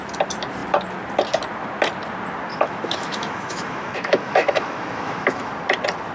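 Irregular sharp clicks and ticks from a hand screwdriver driving screws down into the plastic inserts of a top-case mounting plate, over a steady faint hiss.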